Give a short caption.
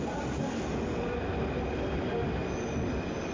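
Paris Métro MF 01 train pulling into the station: a steady rolling rumble with steel wheels squealing on the rails.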